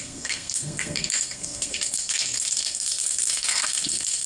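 Mustard seeds crackling and popping in hot sesame oil in a wok: an irregular patter of small sharp pops, growing a little denser and louder in the second half, as the seeds are tempered.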